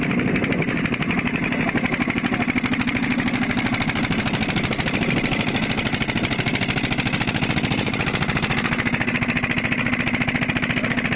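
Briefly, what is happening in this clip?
A wooden fishing boat's inboard engine running steadily under way, heard on board, with a fast even beat.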